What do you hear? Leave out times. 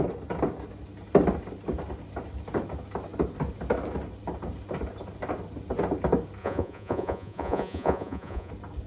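Front-loading washing machine drum turning on a wash cycle, with an iPhone 11 clattering and knocking inside as it tumbles.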